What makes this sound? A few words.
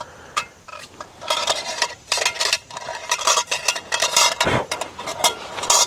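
ferro rod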